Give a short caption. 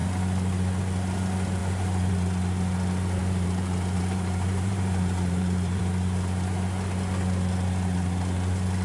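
Kubota DC70 combine harvester's diesel engine running steadily while the machine cuts rice in a muddy field.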